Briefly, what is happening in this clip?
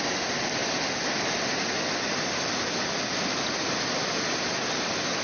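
Volcanic hot-spring stream rushing and splashing over rocks in a steady, even rush.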